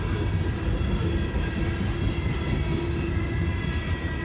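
Freight train boxcars rolling past close by: a steady, loud rumble of steel wheels on rail, with thin high squealing tones from the wheels held over it.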